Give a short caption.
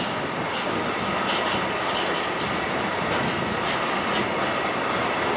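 Container flat wagons of a freight train rolling steadily past close by: continuous wheel-on-rail noise, with scattered clicks of wheels over rail joints and a few brief high wheel squeals.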